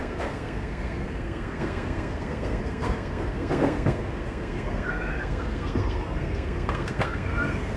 Bus Station, Nova Gorica, Slovenia - Delivery of goods to a bar
The sounds of a delivery of goods for a fast food restourant Mackica.